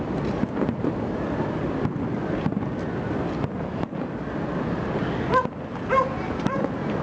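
Distant aerial fireworks popping and booming over the city, with a steady low rumble underneath. A dog barks several times near the end.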